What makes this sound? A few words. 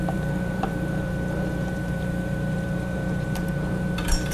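electrical hum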